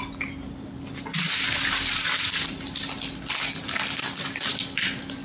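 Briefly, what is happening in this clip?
Food wrapping of paper and aluminium foil crinkling as a long wrapped roll is lifted and unwrapped.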